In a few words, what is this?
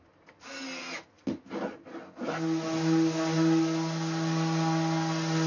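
orbital sander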